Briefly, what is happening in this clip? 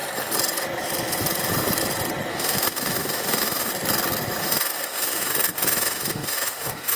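Wood lathe spinning a burl wood and epoxy blank while a hand-held turning tool cuts into it.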